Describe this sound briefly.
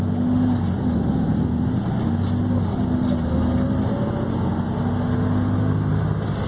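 Volvo B7RLE bus with a ZF automatic gearbox, heard from inside the passenger saloon as it drives.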